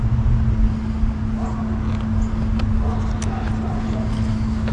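A small cardboard lure box being opened and handled: scattered light clicks and rustles of cardboard and plastic packaging, over a steady low hum and rumble.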